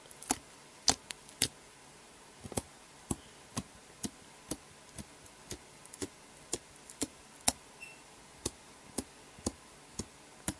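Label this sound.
slime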